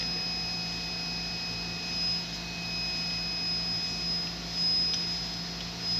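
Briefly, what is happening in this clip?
Steady mechanical hum of running laboratory equipment, with a constant high-pitched whine over it and a few light clicks scattered through.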